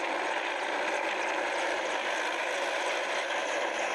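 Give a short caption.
Military transport helicopter flying low, its rotor and engine making a steady, unbroken noise.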